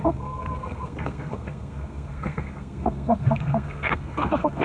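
Chickens clucking softly, short low calls scattered through. Near the end, a few sharp knocks and rustles right at the microphone.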